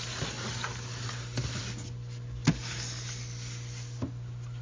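A few light knocks and clicks of a plastic snake enclosure being handled, over a steady low hum.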